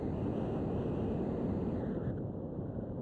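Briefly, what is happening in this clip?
Airflow rushing over the wing-mounted camera's microphone as an ultralight weight-shift trike glides in with its engine switched off; no engine is heard.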